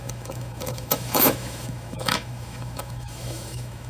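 Pennies clinking against each other as a coin is picked out of a row of loose pennies: a few sharp clicks, the loudest about one and a half seconds in and another just after two seconds.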